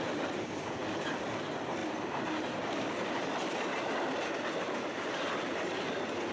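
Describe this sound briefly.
Freight train cars, boxcars and empty rack flatcars, rolling past: a steady rumble of steel wheels on the rails with clicks over the rail joints.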